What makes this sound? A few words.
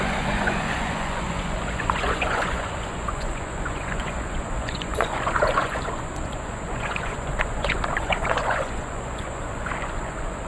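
kayak paddle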